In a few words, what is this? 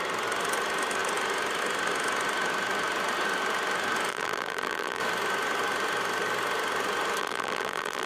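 hum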